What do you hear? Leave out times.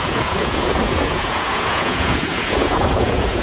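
Hurricane-force wind in the core of a hurricane, a loud, continuous rushing roar with gusts buffeting the microphone.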